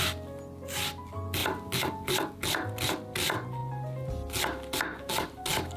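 Seki Magoroku Akane chef's knife chopping green onion on a bamboo cutting board. A few spaced cuts through the stalk give way to two quick runs of chops, about five a second, as the onion is minced finer.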